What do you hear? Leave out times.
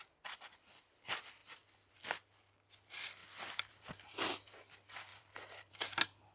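Dry dead branches being pulled out of deep snow and broken, with boots crunching in the snow. The result is a series of sharp cracks and crunches with quiet gaps between.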